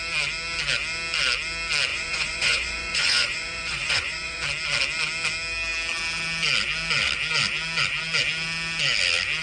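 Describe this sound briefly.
Small pen-style electric nail drill with a sanding-band bit buzzing as it files a fingernail.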